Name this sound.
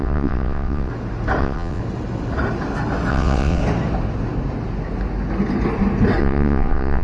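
truck and excavators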